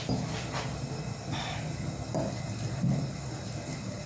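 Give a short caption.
Kitchen utensils and dishes being handled on a counter.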